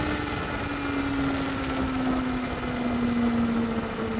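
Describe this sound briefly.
Yamaha YZF-R6 RJ11 inline-four through an SC-Project exhaust. The engine note falls steadily as the bike slows, with a few brief throttle blips.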